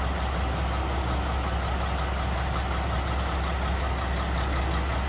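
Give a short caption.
KiHa 183-series diesel express railcars idling with a steady low engine drone.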